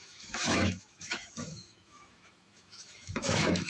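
Tailor's chalk scraped across cloth along a ruler, marking cutting lines: a few short scratchy strokes, the longest about half a second in and another near the end.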